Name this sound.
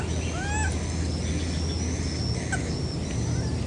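animal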